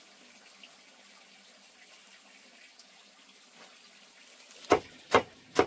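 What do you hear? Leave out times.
A large knife chopping bundles of leafy greens against a wooden block.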